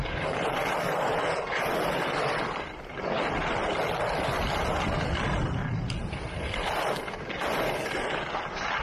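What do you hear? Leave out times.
Skis scraping and sliding over snow.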